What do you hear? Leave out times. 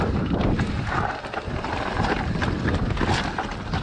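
Wind buffeting the microphone while a Commencal Meta Power electric mountain bike rolls over loose rocky singletrack, the tyres crunching on stones and the bike rattling with many small knocks.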